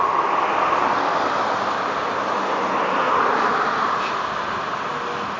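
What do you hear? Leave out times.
Scania 164 580's 16-litre V8 diesel, loud, pulling a truck and trailer past. It grows louder as it approaches.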